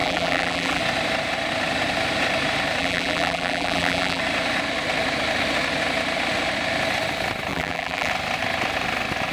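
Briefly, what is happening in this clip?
Band sawmill running with a steady engine drone as it saws an old acacia beam.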